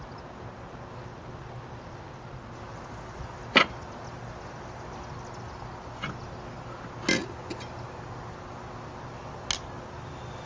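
Several sharp metal clanks and clicks spaced out over the seconds, the loudest a little over a third of the way in, from hands and tools working on the stripped Rambler 195.6 OHV engine block and crankshaft.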